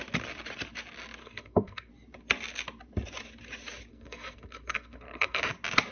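Plastic egg carton being handled and shut close to the microphone: crinkling and rustling, with two sharp knocks about one and a half and three seconds in.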